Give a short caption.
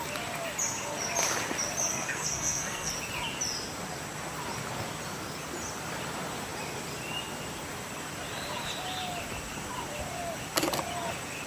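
Birds calling and chirping over a steady outdoor hiss.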